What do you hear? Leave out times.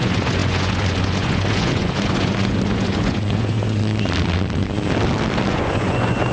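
Multirotor drone's electric motors and propellers buzzing steadily, heard close from its on-board camera, with a rushing hiss over them.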